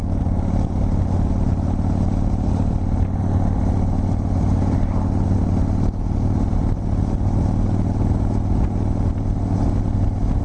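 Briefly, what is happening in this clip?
Big Dog K9 chopper's V-twin engine heard from the saddle, running steadily at cruising speed.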